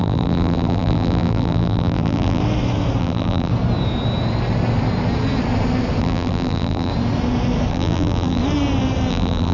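Team Black Sheep Discovery quadcopter's motors and propellers buzzing as it flies in and hovers, the pitch wavering and dipping with the throttle, most noticeably near the end, over a steady rushing background.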